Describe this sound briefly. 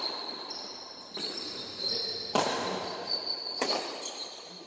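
Badminton rally.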